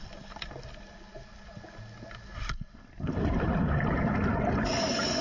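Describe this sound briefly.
Scuba diver breathing through an Atomic regulator underwater: several breath cycles of short hissing inhalations alternating with rumbling, bubbling exhalations.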